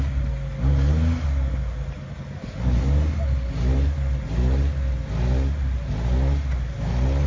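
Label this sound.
car engine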